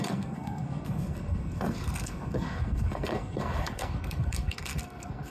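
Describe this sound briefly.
Pens and highlighters being handled and set down on a desk: a scatter of small clicks and knocks over a low room hum, starting after a brief silence.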